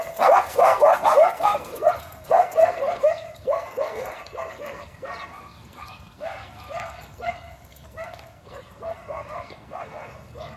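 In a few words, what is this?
dog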